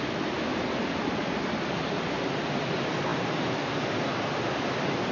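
Alpine coaster sled running along its track: a steady rushing noise of wind and running wheels on the rider's microphone, even and unbroken.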